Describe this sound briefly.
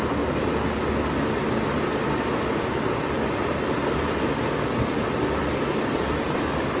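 1996 Bard 3-ton wall-mounted heat pump running steadily in cooling mode: a low, even hum under a steady rush of air from the unit.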